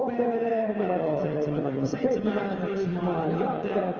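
A man's voice speaking continuously; nothing else stands out.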